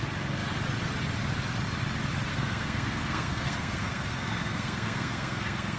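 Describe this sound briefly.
Steady, low engine drone that runs without a break, with no single event standing out.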